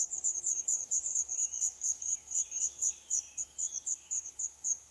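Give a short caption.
Black redstart nestlings begging for food from a parent at the nest.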